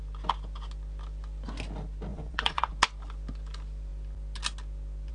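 A few sharp clicks and short scrapes from a small cassette Walkman and its headphone plug being handled, over a steady low hum. The clicks cluster about two and a half seconds in.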